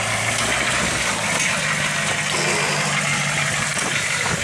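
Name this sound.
car engine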